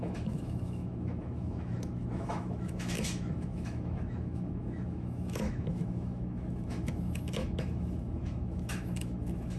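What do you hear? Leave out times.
Blue plastic trim tool scraping and prying old emblem adhesive off a painted vehicle panel.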